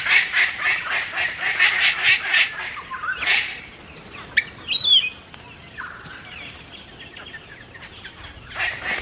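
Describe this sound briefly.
A flock of parrots calling.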